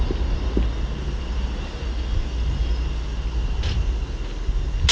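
Low rumble of wind and handling noise on a handheld camera's microphone, with a faint tick and then one sharp click near the end.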